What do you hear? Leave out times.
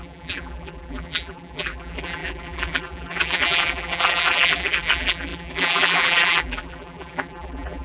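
Small crunchy bites and chewing of a sandwich held in parchment paper.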